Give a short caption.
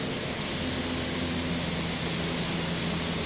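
Thruster T600N microlight's engine and propeller running steadily in flight, heard from the cockpit with a constant rush of wind.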